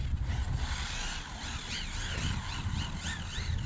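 Whine of the sensored Reedy brushless motor, freshly rebuilt with a new rotor, driving a four-wheel-drive short course RC truck; from about two seconds in its pitch rises and falls several times as the throttle is worked. A low wind rumble on the microphone runs underneath.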